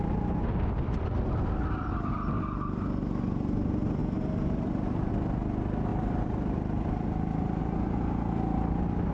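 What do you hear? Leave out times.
Go-kart engine running hard on the track, its pitch rising and falling with the revs.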